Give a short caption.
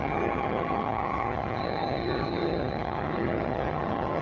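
Stadium crowd: many voices talking and calling out at once, a steady babble.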